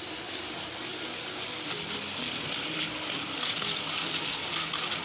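Plarail toy train (Train Suite Shiki-shima model) running along plastic track, its small motor and wheels rattling with rapid fine clicks that get louder about midway as it comes nearest.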